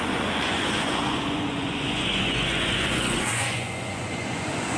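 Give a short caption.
Road traffic with large Hino tanker trucks driving past: engine and tyre noise.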